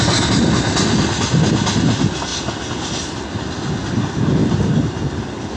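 Freight train of gondola cars rolling away, its wheels clattering over the rail joints. The clatter fades about halfway through as the end of the train draws off, leaving a faint, even rumble.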